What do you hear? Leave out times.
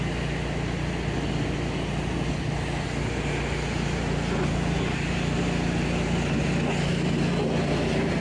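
A diesel engine idling steadily, plausibly the Cat 950H wheel loader's own engine.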